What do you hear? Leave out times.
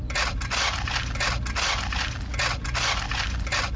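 Small metal shovel scraping and chipping at hardened, crumbly concrete on a hard board, raking the grit and chunks about.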